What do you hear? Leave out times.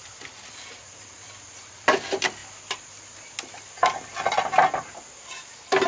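Irregular knocks and clatter of hard objects being handled and set down, some in quick runs, over a steady high-pitched insect drone.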